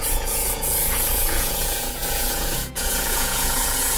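Airbrush hissing steadily as it sprays paint, with a brief break about two and a half seconds in when the trigger is let off.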